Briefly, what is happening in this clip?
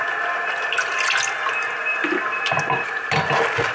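A silicone spatula and a spoon stirring thick sauce paste into water in a ceramic bowl: small wet sloshing sounds and scattered light clicks of the utensils against the bowl.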